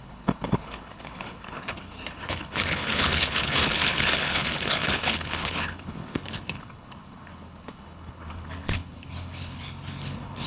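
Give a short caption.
Clear plastic bags of RAM modules crinkling and rustling in uneven bursts as they are handled and searched through by hand.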